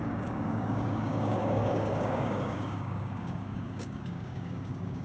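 A road vehicle driving past: a swell of tyre and engine noise that rises to a peak about two seconds in and then fades away, over a steady low hum.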